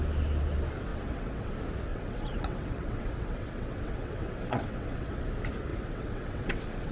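Sharp knocks of shovels striking wet sand and the truck bed during hand-loading: three in all, the loudest about four and a half seconds in, over a steady outdoor hiss. A low steady hum cuts out about a second in.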